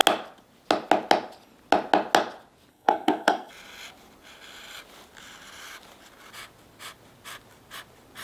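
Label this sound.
hammer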